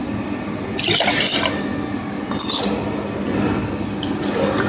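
Water poured from a steel tumbler into a clay pot holding soaked rice and moong dal, a steady trickling wash with two brief louder splashes about a second and two and a half seconds in.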